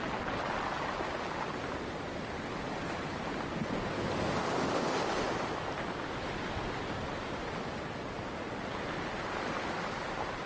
椰油村, Koto island - sound of the waves
sound of the waves
Zoom H2n MS +XY
Taitung County, Taiwan